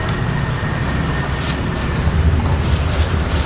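Steady low rumble of road traffic, with a few light clicks and rustles over it.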